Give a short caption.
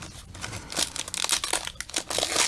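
Foil wrapper of a 2021 Donruss baseball card pack being torn open and crinkled by hand.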